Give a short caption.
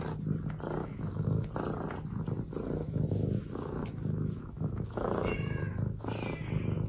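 F2 Savannah kitten purring steadily.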